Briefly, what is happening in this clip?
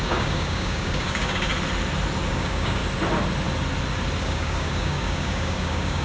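Steady low engine drone with a few faint knocks scattered through it.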